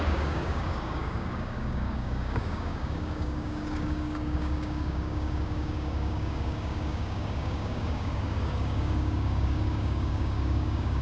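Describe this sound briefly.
DAF XF106's Paccar 510 bhp engine idling with a steady low rumble, heard from at and inside the open cab.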